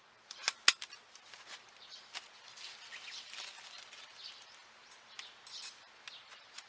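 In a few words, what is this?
tying tool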